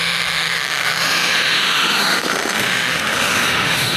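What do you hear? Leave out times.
Small internal-combustion model engine of a 1950s-style IC rail car buzzing at high pitch as the car laps the rail track.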